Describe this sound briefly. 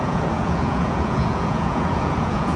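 Kawasaki C151 metro train heard from inside the passenger car while running between stations: a steady rumble of wheels on the rails and running noise.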